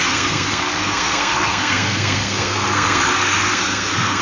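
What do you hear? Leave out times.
Single-disc rotary floor scrubber running on a wet, soapy rug: a steady motor hum under a swishing wash of the brush working water and foam through the pile.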